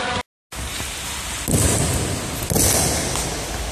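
Two sharp floorball stick-on-ball hits about a second apart, ringing in a large indoor sports hall. The sound cuts out briefly near the start.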